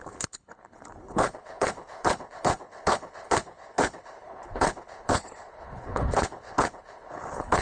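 Semi-automatic pistol fired rapidly in practical shooting: about fifteen sharp shots, mostly in quick strings of two to three a second, with short pauses between strings.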